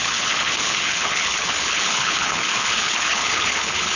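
Capsicum, onion and garlic sizzling steadily in hot oil in a non-stick frying pan, with red chilli sauce just added.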